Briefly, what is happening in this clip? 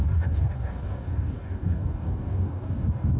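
Steady low rumble of a moving car heard from inside the cabin, with wind buffeting the microphone.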